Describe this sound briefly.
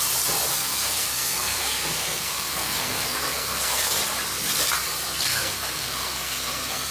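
Handheld shower head spraying water over a wet Maine Coon cat in a bathtub: a steady hiss of running water.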